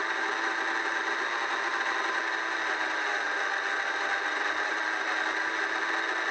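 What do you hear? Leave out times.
Small motor of a radio-controlled FPV boat whirring steadily as it cruises, heard from the onboard camera, its pitch drifting gently up and down with the throttle.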